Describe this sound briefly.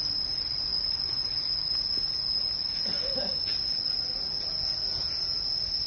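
Steady, high-pitched chorus of insects droning without a break, over a low rumble.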